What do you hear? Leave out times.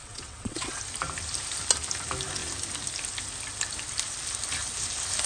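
Sliced onions frying in hot oil in a non-stick wok and stirred with a wooden spoon.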